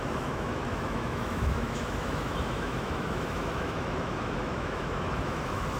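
Steady distant city traffic noise: an even rumble with no clear voice or tune over it.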